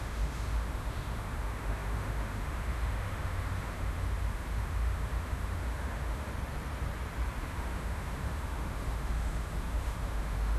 Dresdener Str. / Sebastianstr. - Luisengärten
overgrown garden between houses, seems that there are still remains of the former Berlin Wall, which used to run along this place